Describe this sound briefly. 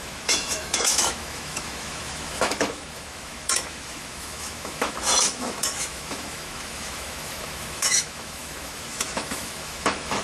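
Metal spoon clinking and scraping against the side of a metal pot while it ladles simmering soy broth over the fish.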